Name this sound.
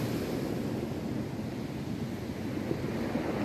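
ocean waves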